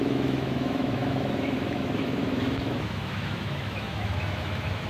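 An engine running steadily, its hum fading about three seconds in.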